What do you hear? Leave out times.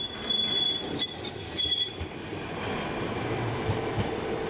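Trams rolling past close by on street track, among them an older Ganz KCSV6 articulated tram.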